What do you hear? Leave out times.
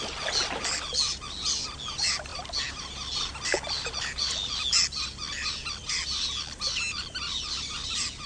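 Many wild marsh birds calling at once.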